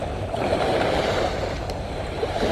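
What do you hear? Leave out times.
Small waves lapping and washing onto a sandy beach, with wind rumbling on the microphone.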